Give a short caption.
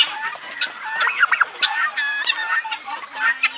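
A flock of domestic guineafowl calling: many short, rapidly repeated calls from several birds overlapping.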